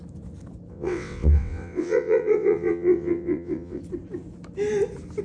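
A man laughing in a quick run of short laughs, about four or five a second, starting about one and a half seconds in and coming again near the end, after a dull thump about a second in.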